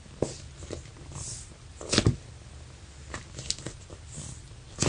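Soft handling noises from fingers squeezing and turning a large foam deer-cake squishy: scattered light taps and rubs, with two louder scuffs, one about two seconds in and one near the end.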